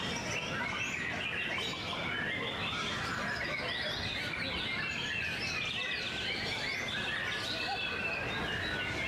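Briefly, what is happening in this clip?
Many caged songbirds singing at once in a singing contest, most likely white-rumped shamas (murai batu). Dense, overlapping chirps and whistles keep going without a break.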